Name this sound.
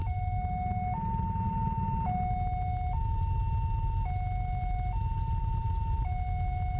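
crossing siren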